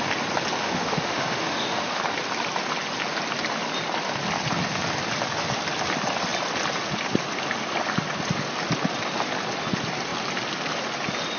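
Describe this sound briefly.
Steady rain falling.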